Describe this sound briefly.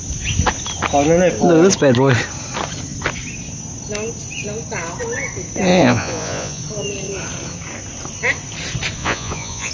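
Steady high-pitched drone of insects.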